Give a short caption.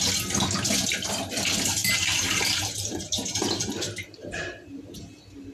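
Kitchen tap running, with water splashing into a sink.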